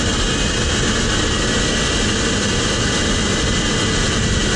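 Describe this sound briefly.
Steady rush of air over the canopy of an ultralight sailplane in gliding flight, heard from inside the cockpit.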